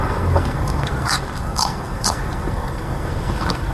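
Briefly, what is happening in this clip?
Close-up chewing of a mouthful of rice and dal eaten by hand, with sharp, wet mouth clicks and lip smacks at irregular intervals.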